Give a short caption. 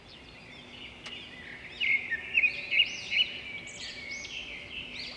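Several small birds chirping and twittering in quick, busy runs over a faint steady background hum.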